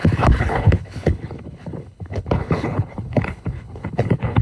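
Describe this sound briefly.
Irregular knocks and rustling right at the microphone: a handheld phone being moved and bumped against clothing and bodies.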